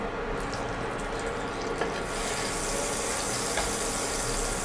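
Butter melting and sizzling in a hot nonstick tawa, the sizzle turning brighter and louder about two seconds in, with a couple of light taps of a spatula spreading it across the pan.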